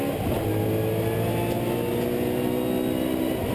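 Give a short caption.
BMW M3 GT4's V8 race engine running hard, heard from inside the stripped cockpit.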